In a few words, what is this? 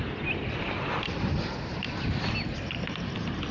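duckling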